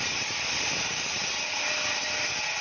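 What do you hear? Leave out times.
Table saw with a circular blade ripping wooden boards into strips: a steady motor and blade sound, with a harsh hissing cutting noise that comes and goes as each board is fed through, about four cuts with short spells of the blade spinning free between them.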